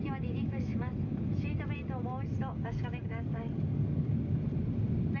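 A flight attendant's takeoff announcement over the cabin PA, heard over the steady low rumble of a Boeing 737-800's engines and cabin as the airliner taxis.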